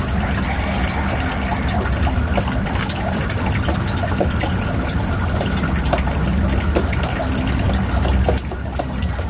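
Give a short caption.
Steady splashing of water pouring into a fish pond, with scattered small clicks and knocks from handling a pump.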